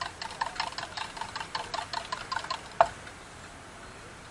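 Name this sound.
spoon and mug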